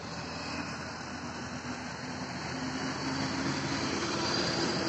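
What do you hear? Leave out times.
Road traffic passing.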